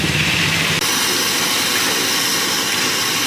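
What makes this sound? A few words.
frying oil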